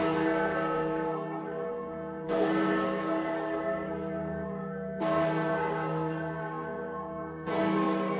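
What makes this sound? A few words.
bell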